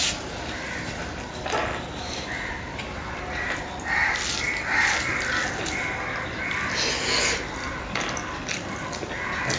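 Close-up eating sounds: wet chewing and lip-smacking while eating rice and curry by hand, with fingers working the rice on a steel plate. A short rustle at the very start as a tissue wipes the mouth.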